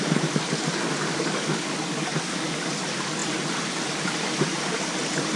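Small creek's water running steadily, with a few faint ticks.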